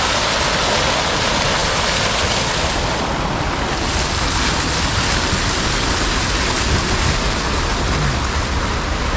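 Fountain jets splashing into a pool: a steady, unbroken rush of falling water.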